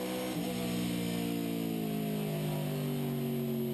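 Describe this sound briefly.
Corvette C6 race car's V8 engine under racing load, heard from inside the cockpit. The note climbs and falls continually as the car is driven up and down through the gears, with a sharp break at each of about eight gear changes.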